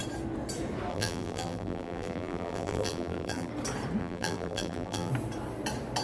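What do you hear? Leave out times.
A metal spoon clinks repeatedly against an earthenware pot and dishes as doenjang stew is spooned up and sipped, over a steady background murmur.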